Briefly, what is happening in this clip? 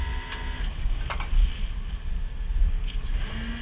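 Heavy wrecker's engine running with a steady mechanical whine over a low rumble as the hydraulic winch works.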